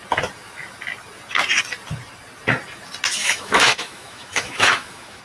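Irregular sharp clicks and knocks, about seven spread over a few seconds, a couple of them with a short scraping or rustling tail: small objects being handled near a microphone.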